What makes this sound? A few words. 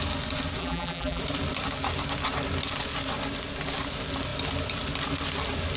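frying rice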